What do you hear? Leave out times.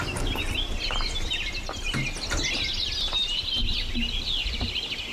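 Many birds chirping together in a dawn chorus.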